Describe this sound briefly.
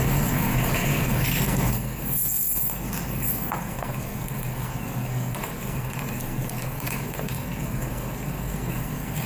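Wet squishing and dripping as crumbled tofu is squeezed by hand to press out its water, over a steady hiss.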